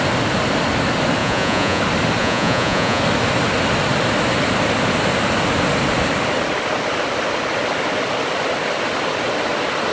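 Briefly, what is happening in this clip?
Creek water rushing steadily over a series of low stepped rock ledges, a small multi-chute waterfall.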